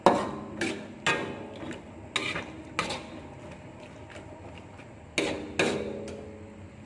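Metal spatula knocking and scraping against a wok while stirring a wet spice mixture: about seven sharp clanks with short metallic ringing, in a group early on and another pair late.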